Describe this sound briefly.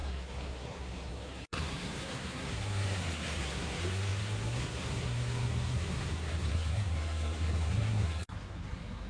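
A small aluminium boat's engine running steadily while under way, with water rushing along the hull and wind on the microphone.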